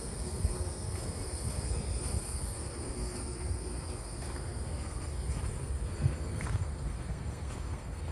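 Steady chorus of trilling insects at several high pitches, over a low rumble and a few faint ticks.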